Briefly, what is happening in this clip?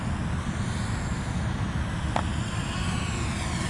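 Walkera F210 racing quadcopter's motors and propellers whining in flight.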